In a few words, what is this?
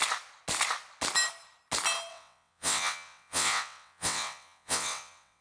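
carbine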